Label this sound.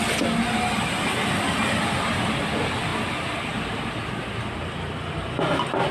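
plastic parts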